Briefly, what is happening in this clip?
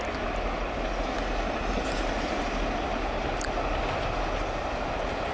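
LMS Princess Royal class 4-6-2 steam locomotive No. 6201 Princess Elizabeth running at speed with a train of coaches, heard at a distance as a steady rumble of the train on the rails.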